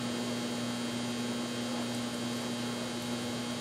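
Steady electrical mains hum with a faint even hiss underneath.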